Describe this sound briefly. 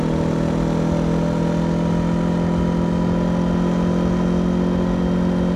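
Honda CB500F's parallel-twin engine running through its stock exhaust at a steady cruise, the pitch holding nearly constant.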